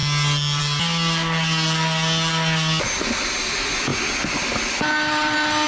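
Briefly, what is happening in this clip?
Electric sander buzzing steadily as it sands a fibreglass-and-epoxy part.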